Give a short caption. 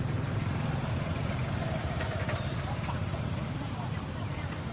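Steady low hum of road traffic or a running vehicle engine.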